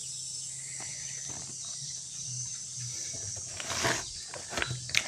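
Low steady hum, with a few soft knocks and rustles about three and a half seconds in as a black plastic basin of mixed poultry feed is handled and moved.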